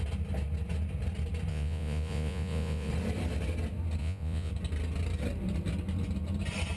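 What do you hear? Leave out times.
Car engine idling steadily, heard from beneath the car.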